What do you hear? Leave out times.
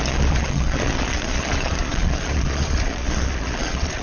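Wind rushing over the microphone and a mountain bike rolling downhill over a dirt singletrack strewn with loose stones: a steady rumble of tyres on the ground, with many small clicks and rattles from the bike.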